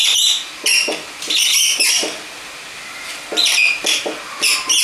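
Dry-erase marker squeaking on a whiteboard as symbols are written, in short groups of high squeaks with a pause of about a second in the middle.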